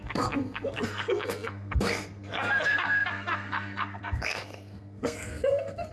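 A man laughing in repeated bursts.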